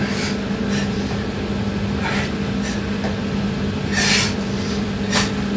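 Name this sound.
breathing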